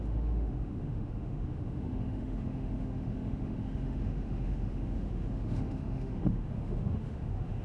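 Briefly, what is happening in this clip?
Car driving on a wet, slushy road, heard from inside the cabin: a steady low road rumble with a faint hum that drifts up and down in pitch with speed. A few sharp knocks come through now and then.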